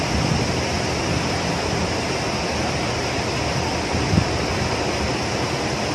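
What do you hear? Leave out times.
Muddy river rushing steadily over rocks.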